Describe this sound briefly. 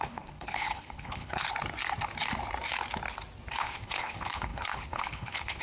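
A plastic spoon stirring thick blue glue in a plastic bowl to mix in baking soda, scraping against the bowl in an irregular run of small quick clicks and scrapes.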